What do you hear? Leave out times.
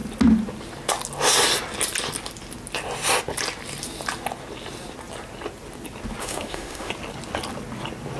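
Close-miked eating: a man chewing and biting into chicken adobo and rice eaten by hand, with irregular short mouth and food noises.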